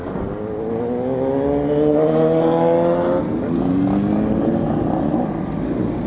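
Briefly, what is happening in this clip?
Motorcycle engine accelerating hard through the gears.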